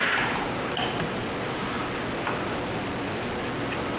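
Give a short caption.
Hammer tapping a large four-wheel-drive axle nut socket that is used as a driver to seat a new pinion seal in a Jeep Liberty rear differential. Each strike rings metallically. A few separate knocks come first.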